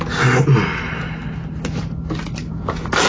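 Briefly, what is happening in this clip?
Plastic clicks and knocks as a desktop thermal label printer is handled and set down.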